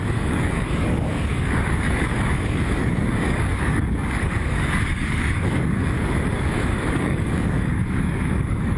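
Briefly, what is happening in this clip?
Steady rush of wind over a GoPro camera's microphone during a fast ski descent, mixed with the hiss of skis running over packed, groomed snow.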